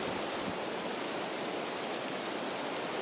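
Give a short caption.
Steady wind, an even rushing noise through leaves and grass.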